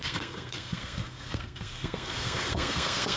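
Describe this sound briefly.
Packaging and comforter fabric rustling and crinkling as the comforter is unpacked: scattered crackles and clicks.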